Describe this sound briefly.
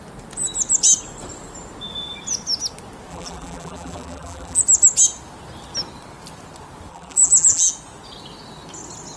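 Small songbirds chirping.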